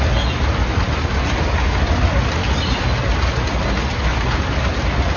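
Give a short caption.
Steady rain falling on broad monstera leaves, with a few faint bird calls over it.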